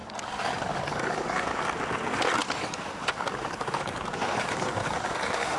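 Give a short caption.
Skateboard wheels rolling on pavement, with sharp tail pops, board clacks and landings.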